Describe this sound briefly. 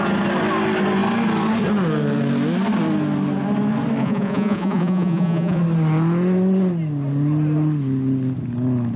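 Several bilcross race cars on track, their engines revving up and falling back again and again through the corners and gear changes.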